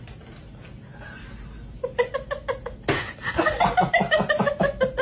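A person laughing hard in quick repeated bursts, starting about one and a half seconds in and cutting off suddenly near the end. A steady low hum follows.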